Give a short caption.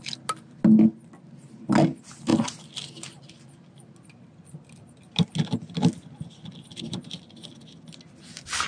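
Light knocks and clicks of a plastic funnel, plastic bottle and trigger spray head being handled while the bottle is filled and capped.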